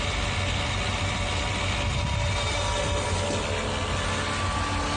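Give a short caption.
Transformer oil filter machine running with its vacuum pump and outlet pump on, filtration under way: a steady motor hum.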